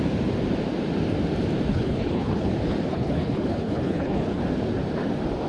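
Ocean surf washing onto the beach, a steady rushing noise, with wind buffeting the microphone.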